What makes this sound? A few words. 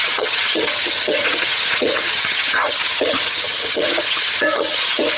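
frying pan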